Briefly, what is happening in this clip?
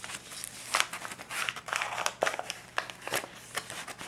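A stack of US $50 and $20 paper bills being handled and counted by hand.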